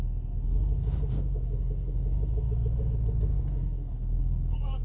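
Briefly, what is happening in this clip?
L494 Range Rover Sport engine running at low speed as the SUV crawls through a ditch, a deep, steady rumble.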